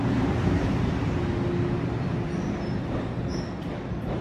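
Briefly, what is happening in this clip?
Long Island Rail Road Bombardier M7 electric multiple-unit train running out along the platform, a steady rumble with a low hum that fades slowly as the last car moves away.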